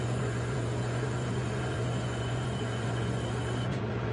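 Steady low hum with an even hiss: the refrigeration compressor of a rolled-ice-cream cold-plate machine running. It cuts off suddenly near the end.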